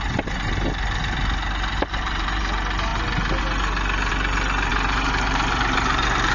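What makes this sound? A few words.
tractor engine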